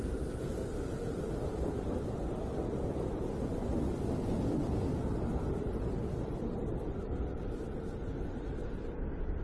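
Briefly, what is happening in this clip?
Snowstorm wind blowing steadily with a deep, rumbling base, and faint whistling tones that slowly rise and fall above it.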